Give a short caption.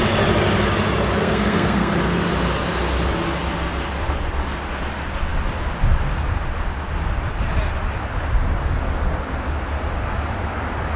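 Steady low rumble and road traffic noise as an Allegheny Valley Railroad diesel freight locomotive approaches slowly from a distance.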